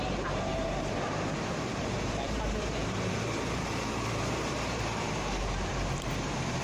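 A bus engine running close by: a steady low hum under an even wash of noise, with voices in the background.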